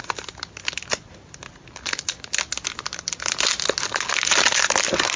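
Foil wrapper of a Pokémon trading-card booster pack crinkling as it is handled and torn open: a run of sharp crackles, sparse at first and much denser from about one and a half seconds in.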